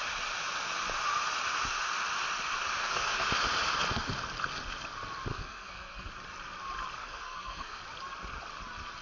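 Water rushing down the Mali Tornado open water-slide flume as a rider slides down it, loud at first and easing about four and a half seconds in, with scattered low thumps from the ride.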